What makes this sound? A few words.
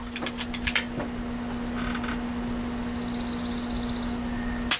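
air rifle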